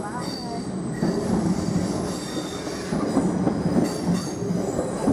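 Class 444 electric multiple unit running across a level crossing, with a continuous rumble from the wheels and coaches and thin high-pitched wheel squeal that comes and goes.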